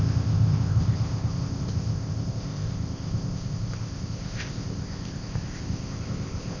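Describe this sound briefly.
Insects, likely crickets, with a steady high-pitched drone that does not break, over a low steady hum and a few faint ticks.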